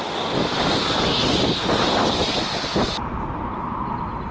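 Wind buffeting the microphone with a steady hiss and a few soft knocks; about three seconds in the hiss cuts off suddenly, leaving a duller rumble.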